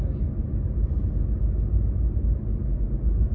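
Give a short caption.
Car engine and road noise heard from inside the cabin while driving, a steady low rumble.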